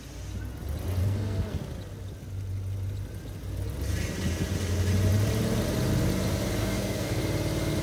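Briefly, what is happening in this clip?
2007 GM 6.0L V8 engine running.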